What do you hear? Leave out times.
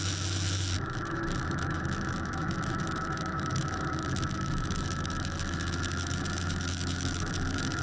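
Motorcycle engine running at road speed with wind rush over the windscreen and microphone.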